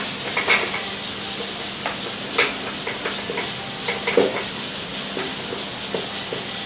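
A felt board eraser rubbing across a whiteboard: soft wiping with scattered light knocks and taps, the sharpest about four and a half seconds in.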